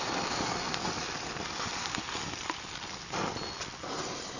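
Open wood fire crackling with scattered small pops, and a whole catfish sizzling as it grills on a rack of sticks over the flames.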